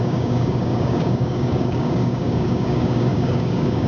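Steady low drone of an MD-80 airliner's cabin during the climb after takeoff: the rear-mounted Pratt & Whitney JT8D turbofans and rushing airflow, heard from inside the cabin.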